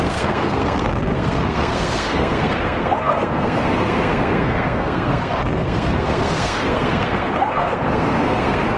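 Loud, steady wind rushing over the action camera's microphone during a tandem skydive under an open parachute canopy.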